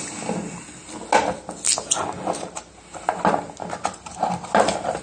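Hard plastic instrument cases being opened and handled: about four sharp plastic clicks and knocks, the loudest about a second in, with light rattling and rubbing between them.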